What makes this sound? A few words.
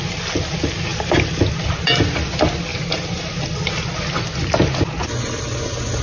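stirring spoon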